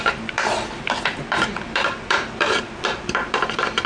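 Wooden spatula scraping and knocking against a plastic mixing bowl as diced celery is pushed in onto chopped imitation crab meat: a quick, irregular run of clicks and scrapes.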